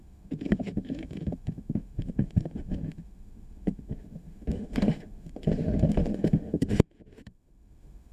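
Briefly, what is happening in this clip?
Footsteps on grass with clothing rustling and rubbing against a body-worn camera: irregular rustles and soft knocks.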